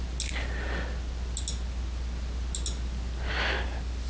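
Three faint clicks, each a quick double tick of a button pressed and released, about a second apart: a computer mouse being clicked. A soft breath near the end, over a steady low hum.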